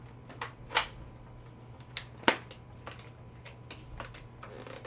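Sharp plastic clicks and knocks, about half a dozen spread over the seconds, the loudest about two and a half seconds in, from handling a Nerf Fortnite AR-L blaster and working its parts.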